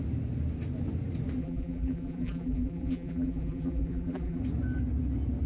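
City bus driving, heard from inside the cabin: a steady low engine hum and road rumble with a few light rattles.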